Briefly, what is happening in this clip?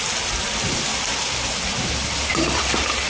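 Spice masala sizzling softly in a metal kadai as it is fried down.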